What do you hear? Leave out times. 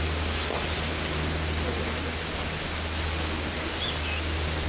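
Woodland outdoor ambience.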